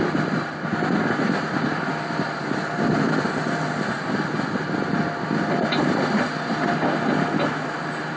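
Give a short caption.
Hitachi Zaxis 350LC tracked excavator running with its diesel engine at a steady note.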